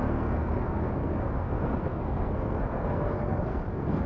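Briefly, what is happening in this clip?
Moto Guzzi V100 Mandello's 1042 cc V-twin engine running at highway speed under heavy wind rush on the microphone.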